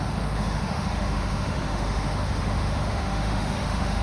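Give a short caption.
Two short clicks.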